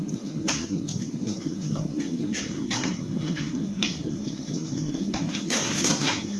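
Small craft scissors snipping through brown paper in short, irregular snips, with the paper rustling between cuts, over a steady low hum.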